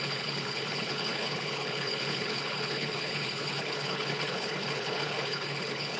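Bench drill press motor running steadily, spinning a cast aluminium-bronze spinning top in its chuck while it is polished with paste on a paper towel. The motor stops near the end and the sound dies away quickly.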